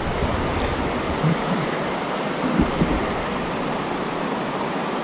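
Steady rushing of flowing creek water, an even hiss with no rhythm.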